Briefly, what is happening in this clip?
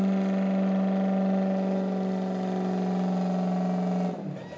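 International Harvester Turbo tractor's engine at full throttle pulling a weight sled, a loud dense roar.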